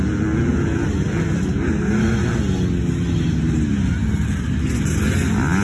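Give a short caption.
Motocross dirt bikes revving around a dirt track, engine pitch climbing and dropping again and again as the riders work through the gears.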